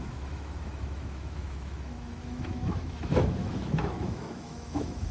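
Heavy diesel engines of a CAT 320C excavator and a dump truck running steadily, as a bucketload of soil and rocks is dumped into the truck's steel bed: a few knocks, then the loudest crash about three seconds in, and one more knock near the end.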